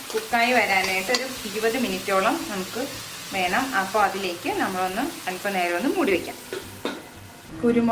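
A metal spatula stirring clam meat as it fries and sizzles in an aluminium wok. The spatula scrapes the pan in repeated strokes that carry a squeaky pitched tone.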